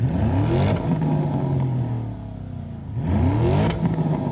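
The exhaust of a 2021 Porsche Cayenne GTS's twin-turbo V8 revved twice, each rev climbing quickly in pitch and dropping back. A sharp crack sounds at the top of each rev.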